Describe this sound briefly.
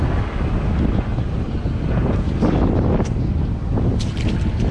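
Wind buffeting the microphone over the wash of surf, with scattered clicks and crunches of footsteps on rocks and pebbles.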